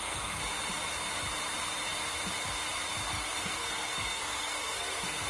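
Power drill running steadily at one speed with a high whine, spinning a Wheeler Delta Series receiver lapping tool with lapping compound against the face of an AR-15 upper receiver to true it.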